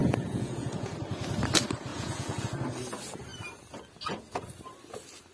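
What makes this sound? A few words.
motorcycle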